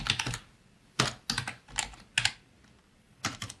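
Computer keyboard being typed on in three short bursts of keystrokes, with gaps of about a second between them.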